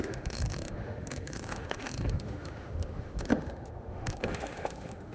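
Wind buffeting the camera microphone in a steady low rumble, with choppy water lapping around a kayak and scattered small clicks and rattles of fishing gear.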